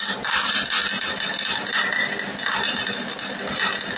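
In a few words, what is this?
welding arc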